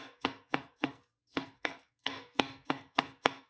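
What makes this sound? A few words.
kitchen knife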